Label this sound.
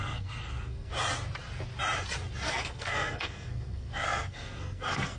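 breathing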